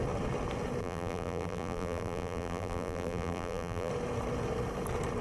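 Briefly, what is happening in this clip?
Steady rolling noise of a Moulton bicycle riding on an asphalt path: tyre and wind noise with a constant hum, broken by a few short clicks.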